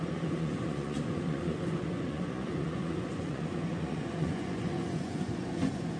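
Walk-in freezer's evaporator unit running with a steady mechanical hum, the refrigeration system working and cooling down again. There are a couple of light taps, one about a second in and another about five and a half seconds in.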